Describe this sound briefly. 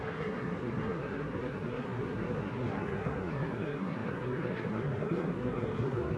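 Steady distant rumble of the LMS Royal Scot class steam locomotive Scots Guardsman and its coaches running over a long steel girder bridge, mixed with wind on the microphone.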